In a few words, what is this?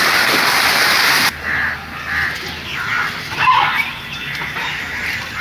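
cooking pot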